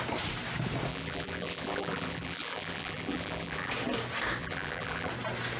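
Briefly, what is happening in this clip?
Dry corn husk crinkling and crackling in the hands as it is folded and wrapped around a roll of dough, in irregular rustles with a few sharper crackles, over a faint steady hum.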